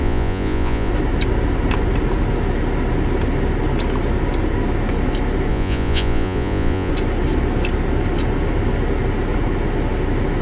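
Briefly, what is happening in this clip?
Steady low rumble and hum inside a parked car's cabin with the engine running, with scattered small clicks and taps of chopsticks against a plastic ramen bowl.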